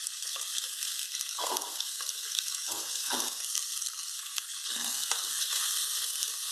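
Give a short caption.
Calabresa sausage, bacon and pork rind sizzling in hot lard in a pressure cooker, a steady hiss, with a spatula stirring and scraping the pot a few times.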